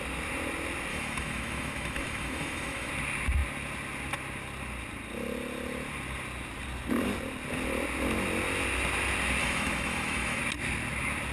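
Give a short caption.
KTM 450 XC-W dirt bike's single-cylinder four-stroke engine running under way along a trail, under a steady rush of wind noise. Several sharp knocks cut through.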